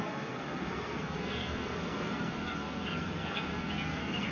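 A bird calling a quick series of five short, high notes, each dropping in pitch, about two a second, after a single brief note one and a half seconds in, over a steady low background hum.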